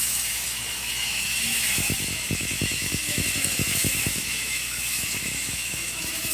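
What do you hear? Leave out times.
Garden hose spraying water in a steady hiss.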